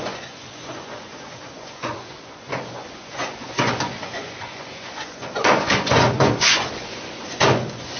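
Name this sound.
metal handling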